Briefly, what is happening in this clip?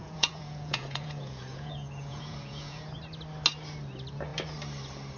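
A spaghetti server clinking against the side of a stainless steel cooking pot as spaghetti and greens are tossed.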